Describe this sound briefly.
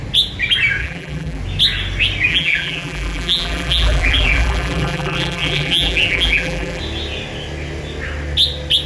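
Caged red-whiskered bulbul singing: a string of short, quick chirping phrases repeated again and again.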